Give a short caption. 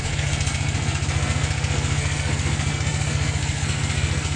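Band sawmill running steadily while its blade cuts through a large hardwood log: a loud, even machine drone with a low hum under the hiss of the cut.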